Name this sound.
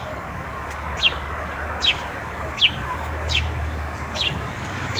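bird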